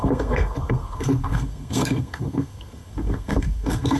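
A few faint, irregular clicks and light rustling as a battery is fitted into a Sony ZV-1 compact camera's battery compartment.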